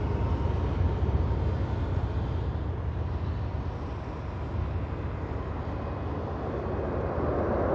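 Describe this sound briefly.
Airbus A320 jet airliner landing.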